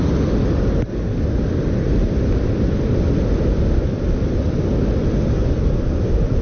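Steady, loud rumbling of wind buffeting the microphone, with a brief dip about a second in.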